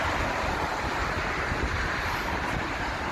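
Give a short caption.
Jet airliner engine noise, a steady rushing roar that stays at much the same level throughout, with wind buffeting the microphone.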